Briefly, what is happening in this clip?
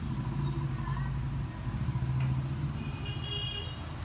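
Steady rush of a gas-welding torch flame as a scooter's exhaust silencer is welded, over a low rumble of street traffic.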